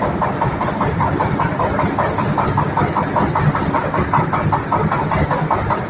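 Engine running steadily with a rapid, even knocking beat, driving a rice milling machine (huller/polisher) under test.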